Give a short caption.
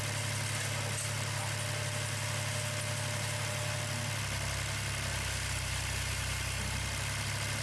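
The John Deere four-cylinder diesel engine of a Vermeer V450 trencher/backhoe running steadily.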